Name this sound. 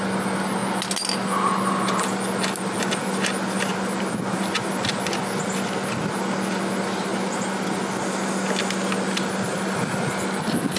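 ratchet wrench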